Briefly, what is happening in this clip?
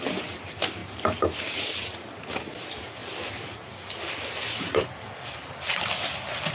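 Freshly cut ramie stalks and leaves being handled and stripped by gloved hands: a steady rustle and swish of leaves with a few sharp clicks.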